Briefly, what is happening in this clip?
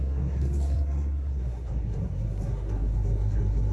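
Car driving: a steady low rumble of engine and road noise.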